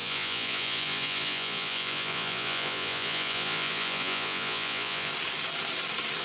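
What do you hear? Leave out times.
Freshly washed coriander leaves sizzling in plenty of hot oil in a kadai: a steady frying hiss.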